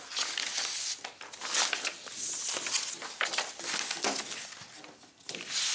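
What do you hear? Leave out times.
Sheets of paper and photographs being handled and leafed through on a tabletop: continual rustling and crinkling in irregular bursts, with a few brief lulls.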